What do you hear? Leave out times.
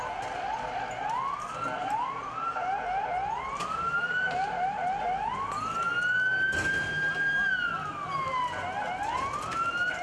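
Police vehicle siren wailing: its pitch climbs, holds high.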